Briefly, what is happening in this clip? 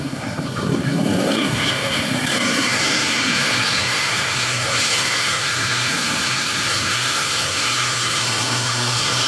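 Electric angle grinder with a buffing disc running steadily with a high motor whine as it polishes the chrome piston rod of an excavator hydraulic cylinder.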